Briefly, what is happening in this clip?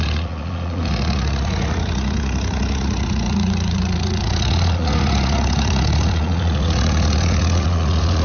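Swaraj 963 FE tractor's diesel engine running at raised throttle under load, powering the hydraulic backhoe bucket as it digs mud and loads a trolley.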